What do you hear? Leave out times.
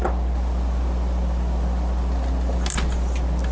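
A few faint, light clicks and taps as a laptop's LCD panel and its small parts are handled, over a steady low hum.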